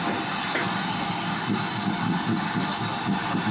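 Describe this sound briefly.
GWR 5600 class 0-6-2T tank engine 5643 and its train on the move, heard from just behind the engine: a loud, steady rush and hiss.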